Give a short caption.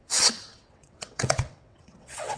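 Cardboard monitor box being opened by hand: short bursts of cardboard tearing, scraping and flap knocks.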